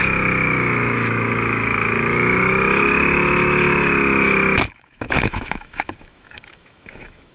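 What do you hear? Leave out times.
HobbyZone Super Cub RC plane's electric motor and propeller whining at a steady pitch.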